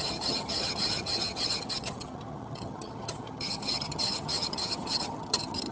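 Casting fishing reel ratcheting in two rasping bursts of about two seconds each, as a hooked sturgeon fights heavy line. A steady low rushing noise runs underneath.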